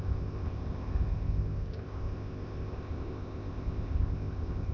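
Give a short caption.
Semi-truck's diesel engine running, heard from inside the cab as the truck drives slowly off: a steady low rumble that swells and eases with the throttle.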